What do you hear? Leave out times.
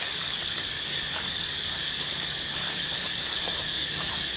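Steady chorus of forest insects such as cicadas or crickets: a continuous high-pitched buzzing drone that holds two constant pitches, one high and one lower.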